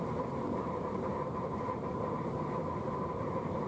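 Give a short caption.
Steady running noise of a ČD class 121 electric locomotive travelling at speed, heard from inside its cab: a constant rumble with a steady whine over it.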